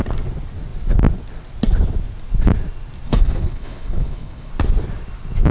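Wing Chun training ring knocking against the hands and forearms as it is caught, turned and punched through, about nine sharp knocks a little under a second apart.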